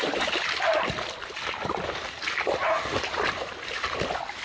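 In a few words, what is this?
dog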